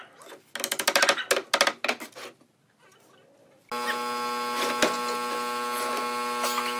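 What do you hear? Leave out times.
Woodworking at a bench: wooden frame pieces knocking on the bench top.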